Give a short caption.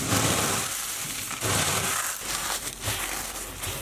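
Dry corn flakes being crushed and rubbed by gloved hands on newspaper.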